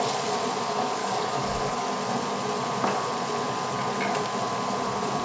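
Butterfly Rhino Plus table-top wet grinder running steadily, its cylindrical stones rolling in the turning steel drum as they grind soaked rice into batter; the running is smooth now that the rice is in. One short click about two and a half seconds in.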